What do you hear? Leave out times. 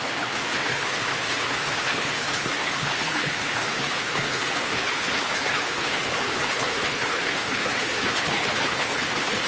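HO scale model freight train rolling along the layout track, a steady hiss of wheels on rail.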